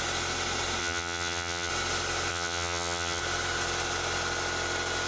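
Hercus benchtop CNC lathe turning an aluminium blank: the belt-driven DC spindle motor runs steadily on its full 180 volts with a high, even whine over a low hum, while the tool takes a cut with a hiss of spray-mist coolant.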